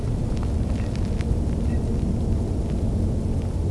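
A steady low rumble, with a few faint light ticks as a spinning reel is cranked slowly through a retrieve.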